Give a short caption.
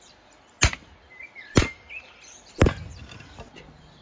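Two runs of sharp strikes.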